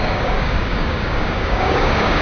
Walking across the different streets, Environmental sounds, Motorcycle sound, Traffic Sound, Walking through a variety of different kinds of shops, Binaural recordings, Zoom H4n+ Soundman OKM II
6 February 2014, 14:21